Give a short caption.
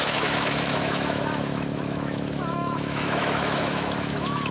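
Shallow seawater splashing and sloshing as a small child and a dog wade at the water's edge.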